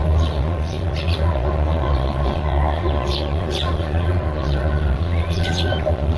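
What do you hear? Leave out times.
Black-winged kite chicks begging while being fed, with short, high chirps repeated irregularly. A steady low rumble runs underneath.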